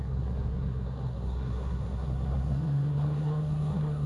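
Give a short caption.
Large diesel engine running at steady revs under field work.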